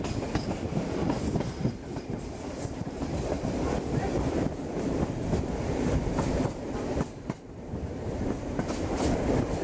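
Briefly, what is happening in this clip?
Steam-hauled train's carriage running along the track, heard from an open carriage window. A steady rush of noise carries many quick clicks of the wheels on the rails.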